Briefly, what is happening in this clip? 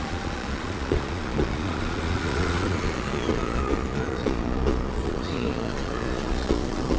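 A Class 150 and Class 143 Pacer diesel multiple-unit pair running slowly past along a station platform: a steady low diesel engine drone, with wheels clicking over the rail joints.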